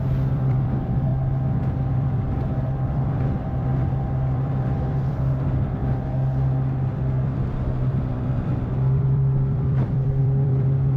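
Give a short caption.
Outboard motor on a small aluminium dinghy running steadily at speed.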